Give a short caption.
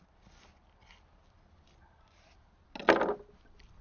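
A knife cutting beef tongue on a thick wooden chopping block: faint cutting and rustling.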